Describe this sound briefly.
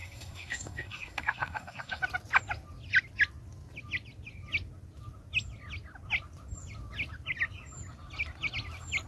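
Natal spurfowl flock feeding on seed on a wooden log: many quick, irregular pecking taps and soft clucks throughout.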